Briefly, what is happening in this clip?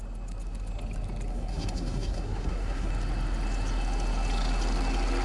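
Soundtrack riser.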